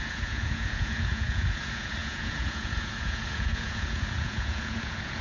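Steady hiss with a low rumble from a steamer pot of water boiling beneath a stuffed pumpkin.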